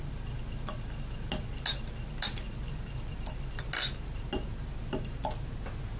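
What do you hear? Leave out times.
Small metal relay contacts dropped from a glass dish into a glass flask, landing with sharp clinks on the glass, about twenty at irregular intervals, some with a short glassy ring.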